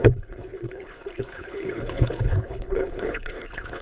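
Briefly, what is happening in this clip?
Sea water splashing and gurgling, with a few sharp knocks.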